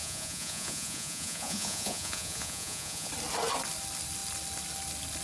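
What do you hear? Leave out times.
Hilsa fish pieces sizzling steadily in hot oil in a karahi, done frying and being lifted out.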